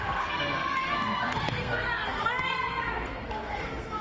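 Many young voices shouting and cheering at once in a gymnasium, the noise of players and spectators reacting to a won volleyball point.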